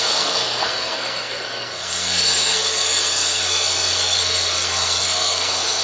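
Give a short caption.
Makita plunge track saw cutting 3/4-inch plywood along its guide rail, in two spells.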